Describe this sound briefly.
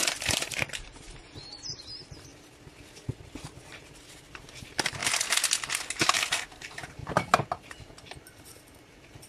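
Dry rustling and crinkling in irregular bursts, with a few light clicks, as spice containers are handled and dried herbs and chilli flakes are shaken out.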